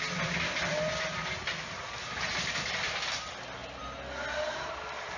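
Cat 289D compact track loader's diesel engine running as the machine works through brush, with repeated short cracks and knocks over the engine.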